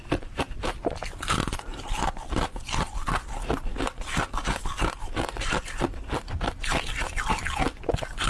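Foam ice being bitten and chewed close to the microphone: dense crackling crunches, several to the second.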